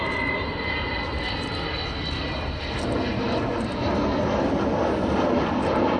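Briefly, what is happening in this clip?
Avro Vulcan XH558's four Rolls-Royce Olympus turbojets as the delta-wing bomber flies past low.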